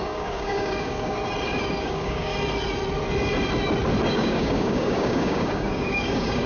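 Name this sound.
train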